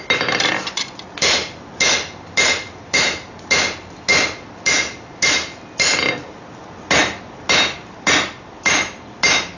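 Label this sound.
hammer on anvil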